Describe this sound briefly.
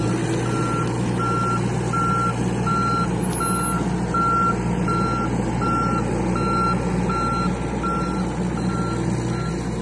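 John Deere 60G compact excavator working, its diesel engine running steadily under load.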